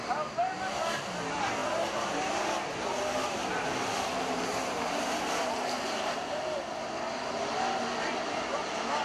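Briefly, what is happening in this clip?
A pack of sprint cars racing on a dirt oval, their V8 engines revving up and down in many overlapping, gliding pitches without a break.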